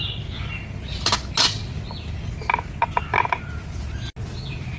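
Steel cooking utensils clinking and tapping: two sharp knocks just over a second in, then a quick run of short ringing metallic clinks about three seconds in.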